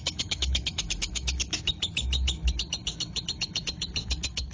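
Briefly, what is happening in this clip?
Lovebird giving a long, unbroken 'ngekek' chatter.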